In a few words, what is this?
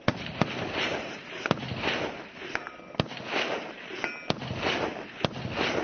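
gunfire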